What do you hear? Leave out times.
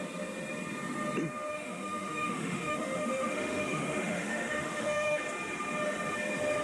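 Siemens ES64U2 Taurus electric locomotive passing slowly with a train of car-transporter wagons. A steady multi-tone electric whine from its traction equipment runs over the rolling rumble, getting louder as it comes close.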